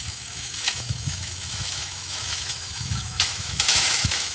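A long bamboo pole rustling and knocking through mango-tree branches: a few sharp knocks and a burst of leaf rustle about three and a half seconds in, over a low uneven rumble.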